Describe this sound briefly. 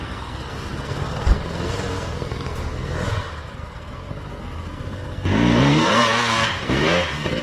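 Two-stroke enduro dirt bike engines: a steady idle, with the revs rising and falling in surges several times, and a couple of sharp knocks in between.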